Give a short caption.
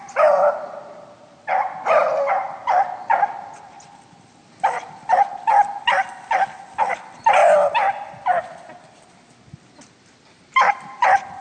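Beagles giving tongue while running a rabbit: runs of short, repeated barks broken by brief pauses.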